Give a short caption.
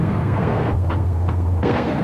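Truck-mounted anti-aircraft gun and other heavy weapons firing as one continuous dense rumble.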